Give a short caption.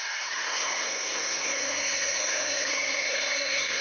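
Portable 5-inch circular saw cutting wood along the grain: a steady motor-and-blade whine under load.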